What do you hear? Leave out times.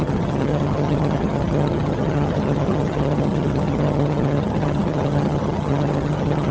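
Diesel engines of a U-boat engine room running in a steady, dense drone, mostly deep rumble with a fainter hiss above it.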